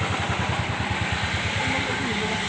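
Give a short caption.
Motorcycle and car engines passing on a road.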